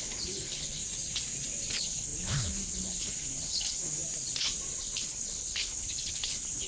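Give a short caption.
Steady high-pitched insect chorus, like crickets, with scattered light clicks.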